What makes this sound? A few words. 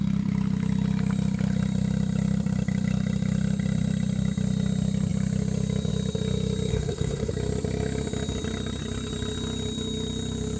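car engine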